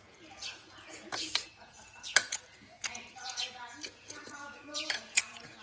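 Close-up mouth sounds of someone eating boiled pig's-head meat: wet chewing and lip-smacking, with a few sharp smacks, the loudest about two seconds in and again near the end. A voiced murmur runs through the middle.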